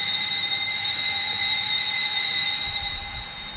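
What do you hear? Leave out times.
Altar bell rung at the elevation of the host after the consecration.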